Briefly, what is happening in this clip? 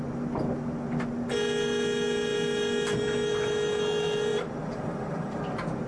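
Inline skate wheels rolling on asphalt with a steady hum.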